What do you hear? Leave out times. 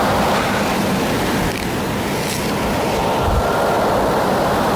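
Steady rushing noise of wind, partly blowing on the microphone.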